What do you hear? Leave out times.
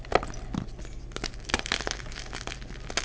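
Blocks of gym chalk cracking and crumbling as bare hands crush them into loose powder.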